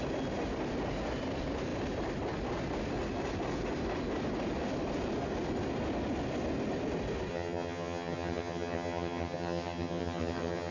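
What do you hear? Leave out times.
Freight train of covered hoppers and boxcars rolling past close by: a steady, loud noise of steel wheels running on the rails.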